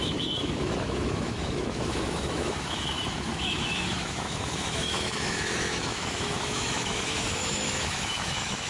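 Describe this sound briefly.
Dense city road traffic heard from a moving two-wheeler: motorcycle and car engines running with road noise, and vehicle horns honking again and again.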